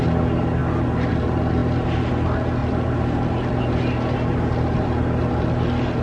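Steady low mechanical hum of a running appliance, holding several unchanging low tones, with faint soft rustles over it.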